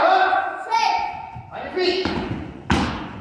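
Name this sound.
children's voices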